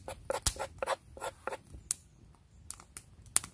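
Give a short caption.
Wooden spoon scraping and swirling through flour on a wooden board, with sharp crackles and pops from a wood fire.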